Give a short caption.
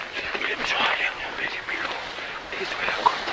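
Hushed, whispered voices, with rustling and scattered footsteps of people pushing through dry scrub.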